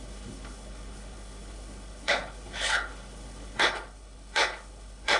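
Kitchen knife slicing a peeled banana on a wooden cutting board: the blade knocks on the board about five times, at uneven intervals, in the second half.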